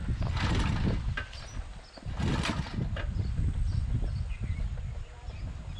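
Small petrol engine of a portable water pump running, its level rising and falling, with two brief louder bursts about one and two and a half seconds in. The engine runs on a freshly fitted spark plug, fitted because it kept stalling.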